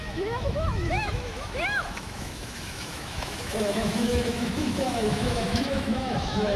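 Indistinct voices of people talking and calling out, growing busier about halfway through, over an irregular low rumble of wind on the microphone.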